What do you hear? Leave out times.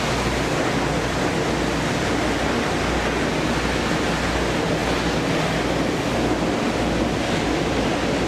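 Bus wash spray pouring over a transit bus, heard from inside the cabin: a loud, steady rushing of water against the windows and body, with a low steady rumble underneath.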